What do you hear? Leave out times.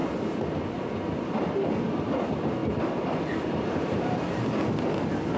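Toyama Chiho Railway 17480-series electric train (ex-Tokyu 8590 series) running along the track, with a steady rumble and wheels clicking over rail joints.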